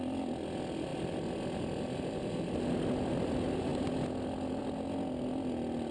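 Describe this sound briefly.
Jaguar Agro quad bike's engine running while the quad is ridden over sand.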